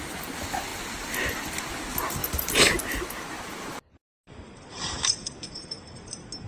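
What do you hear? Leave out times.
German shepherd giving short whimpers and yips while running, over rustling and footfalls on a leaf-littered trail.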